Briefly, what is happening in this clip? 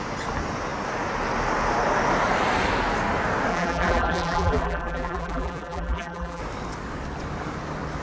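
Street traffic noise.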